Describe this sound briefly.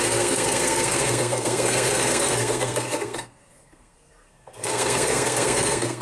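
Electric domestic sewing machine stitching a seam.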